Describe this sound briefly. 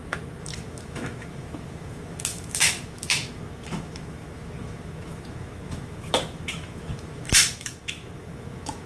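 Close-miked eating of crab legs and shrimp: scattered sharp clicks and cracks of shell snapping and mouth smacks, about half a dozen.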